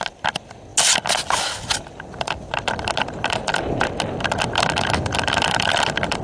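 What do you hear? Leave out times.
Mountain bike rattling and clattering as it is ridden fast down a dirt forest trail.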